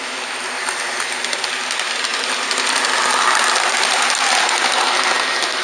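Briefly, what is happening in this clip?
HO-scale model trains running on the layout: a steady hiss of small wheels on the rails.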